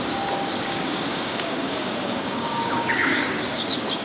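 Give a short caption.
Evening ambience of a forest pond: birds and insects calling over a low steady background hum.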